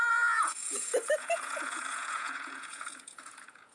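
A short high-pitched cry, then a loud, harsh crunching rattle of hard-shelled candy being poured into a mouth and chewed, fading away over a few seconds.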